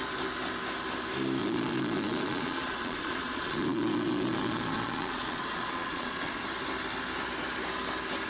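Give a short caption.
A 9ZT-0.4 straw and grass chopper, driven by a 3 kW single-phase electric motor, runs steadily with a rushing, whirring noise.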